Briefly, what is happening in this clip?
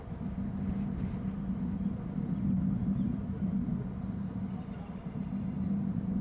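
Low, uneven rumble of wind buffeting an outdoor nest-camera microphone, rising and falling in strength. A few faint, short high-pitched bird calls come through now and then.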